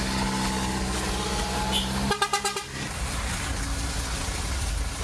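Truck engine running with a steady, even drone; just after two seconds the sound breaks off briefly, then continues as a rougher engine and road noise heard from inside the cab.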